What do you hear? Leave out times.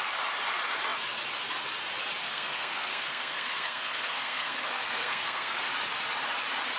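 Steady rolling noise of O-scale tinplate electric model trains running on three-rail metal track.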